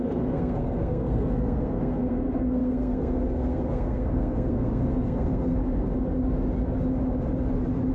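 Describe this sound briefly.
Vintage 1930s subway train running, heard from inside a car.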